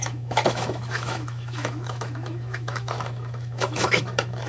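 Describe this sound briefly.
Cardboard toy box being torn open by hand: scattered crinkles, scrapes and tears of cardboard and packaging.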